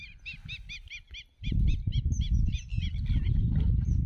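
A bird calling a fast run of short chirping notes, about five a second, that thins out after about three seconds. Under it a loud, uneven low rumble comes and goes, loudest from about one and a half seconds in.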